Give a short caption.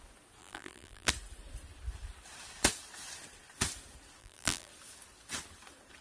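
Machete slashing through grass and brush.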